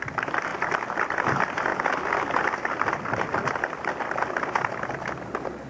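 An outdoor crowd applauding with dense, steady clapping that thins out toward the end.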